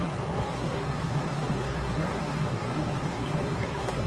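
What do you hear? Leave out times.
Steady whirring hum of a fan running, with a few light knocks of a wooden spatula against the pan.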